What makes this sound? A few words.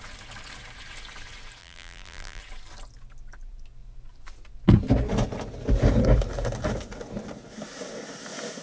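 pouring water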